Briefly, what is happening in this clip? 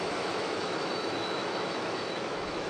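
Jet airliner's engines at takeoff power during the takeoff roll and climb-out: a loud, steady rush. Wind gusts buffet the microphone a few times with low rumbles.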